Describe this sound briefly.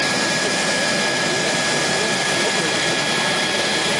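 Mitsubishi F-2 fighter's F110 turbofan running steadily on the ground during an engine run-up: an even jet noise with a steady high whine over it.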